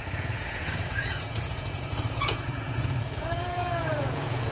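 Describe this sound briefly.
A steady low rumble.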